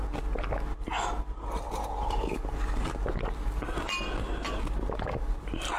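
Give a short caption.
Close-miked eating of icy slush: a metal spoon scraping and clicking against a glass bowl, with chewing, crunching and slurping, in many short irregular clicks. A steady low hum runs underneath.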